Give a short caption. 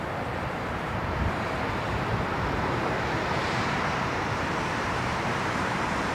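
Steady jet engine noise from a Boeing 747-8's four GEnx turbofans on the airfield.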